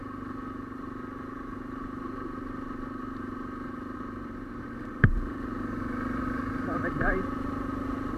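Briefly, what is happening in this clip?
Suzuki DR650 single-cylinder motorcycle engine running at a steady pull up a steep gravel track.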